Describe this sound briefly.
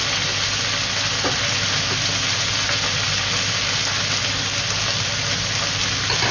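Minced pork frying in a metal wok, a metal spatula scraping and clacking against the pan as it is stir-fried.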